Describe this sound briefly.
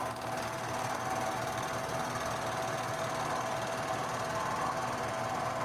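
Vertical milling machine running.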